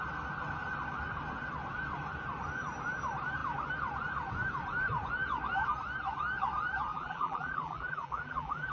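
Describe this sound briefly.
Several emergency vehicle sirens sounding at once, their wails overlapping.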